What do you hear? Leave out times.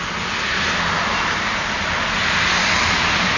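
Double-deck electric passenger train approaching along the platform. The noise of its wheels on the rails and its running gear grows steadily louder as it nears.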